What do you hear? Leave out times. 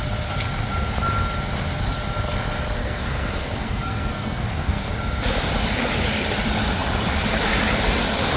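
Outdoor ambience dominated by wind rumbling on the microphone.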